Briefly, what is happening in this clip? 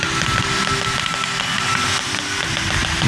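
Consumer fireworks firing: a dense run of sharp pops and crackles from aerial shots bursting into crackling stars, over the steady hiss of ground fountains.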